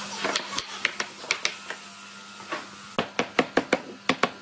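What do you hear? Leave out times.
Wooden mallet knocking on reclaimed hardwood planks, tapping the pieces together to seat them.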